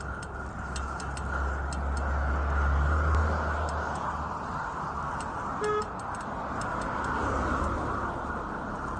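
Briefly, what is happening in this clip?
Wind rushing over the microphone of a handlebar-mounted camera and road noise from a bicycle ridden along a street, with a heavy low rumble.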